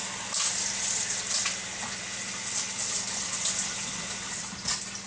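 Steady low machine hum, with a few short faint hissy noises over it.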